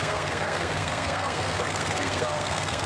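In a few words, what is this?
dragster engine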